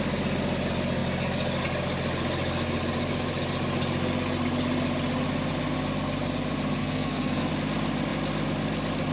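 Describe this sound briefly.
1949 White WB-20 tow truck's carbureted gasoline engine running steadily, an even engine note throughout; it has been brought back to running order with a rebuilt carburetor, new fuel pump, coil and points.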